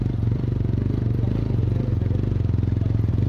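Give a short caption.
Motorcycle engine running steadily while riding over a rough dirt road.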